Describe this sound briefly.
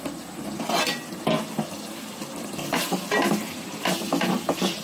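A spatula stirring chicken pieces in thick masala in an aluminium pot, with a low sizzle and scattered scrapes and clicks against the pot's side.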